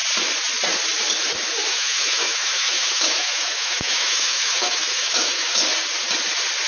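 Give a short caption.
Bhutan oyster mushrooms and chilies sizzling in hot oil in a wok, with a metal spatula scraping and clicking against the pan as they are stir-fried.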